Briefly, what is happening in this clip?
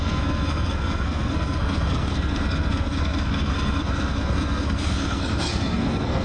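Diesel freight locomotives rolling past with wheels clattering on the rails.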